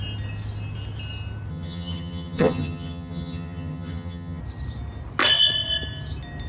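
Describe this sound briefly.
Wind chimes tinkling steadily, and about five sharp knocks spaced through it as thrown knives strike the target.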